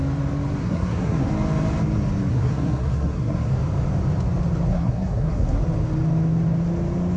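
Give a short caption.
Lotus Exige V6's supercharged 3.5-litre V6 engine pulling hard on track.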